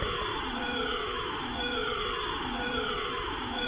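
A faint siren in the background whose pitch falls and starts again about once a second, over low room hiss.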